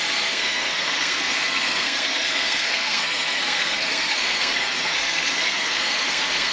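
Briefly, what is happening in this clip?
Horizontal band sawmill running and sawing lengthwise through a hardwood acacia log: a steady, even cutting noise with a constant high-pitched tone.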